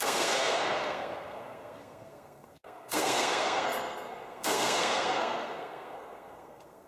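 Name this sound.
gunshot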